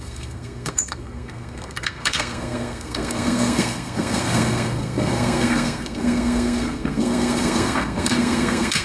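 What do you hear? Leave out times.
A running laundry machine.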